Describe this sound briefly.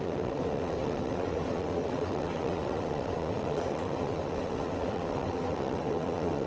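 R62 subway train running through a tunnel, heard from inside the car: a steady rumble and rushing of wheels on the rails.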